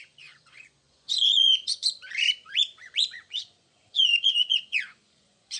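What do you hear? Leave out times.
Lutino cockatiel singing.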